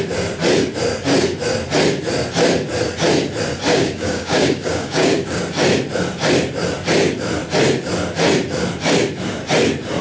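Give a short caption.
A large group of men chanting a Sufi breath dhikr in unison.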